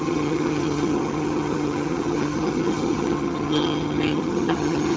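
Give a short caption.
Diesel engine of a JCB 3DX backhoe loader running steadily while it works, with the engine of a loaded dump truck nearby.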